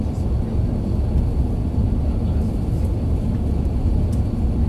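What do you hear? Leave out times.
Steady low rumble of a jet airliner's cabin noise on its landing approach, with a faint steady high whine.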